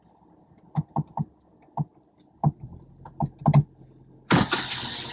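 About nine light clicks and taps inside a car, spread over a few seconds, then a sudden loud rush of noise about four and a half seconds in that slowly fades.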